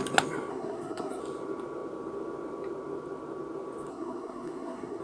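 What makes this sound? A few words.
room tone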